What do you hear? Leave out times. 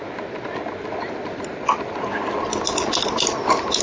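Rad Power Bikes RadMini fat-tire electric bike riding over beach sand.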